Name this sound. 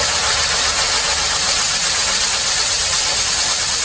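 firework fountain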